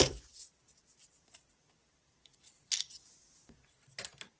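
Sharp mechanical clicks from a GRAVmag magazine and Crosman steel breech being handled: one click just after the start, another about three seconds in, and a quick run of louder clicks near the end.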